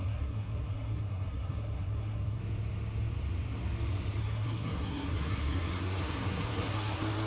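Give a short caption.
A 522 cubic-inch big-block Chevy V8 on an engine dyno, running hard under load with its pitch climbing gradually through a power pull.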